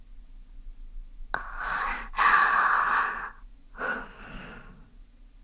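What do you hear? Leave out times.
A woman's soft breaths close to the microphone: a short breath.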